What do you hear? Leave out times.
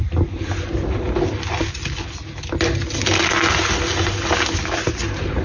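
Slices of gym chalk crunching, cracking and crumbling as they are broken and crushed, with many sharp snaps.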